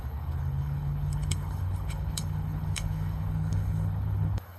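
A vehicle engine idling, a steady low hum that cuts off abruptly about four and a half seconds in, with a few sharp clicks over it.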